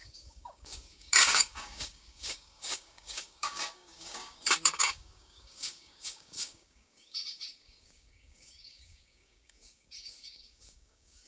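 Pots and dishes clattering as they are handled, a run of sharp clinks and knocks, loudest about one and a half seconds in and about five seconds in. In the quieter second half, a bird chirps briefly twice.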